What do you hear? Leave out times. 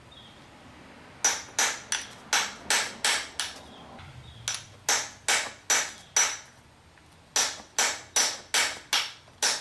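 Hammer blows on a pin punch driving at the shift linkage pin (roll pin) on a Honda B18C5 transaxle.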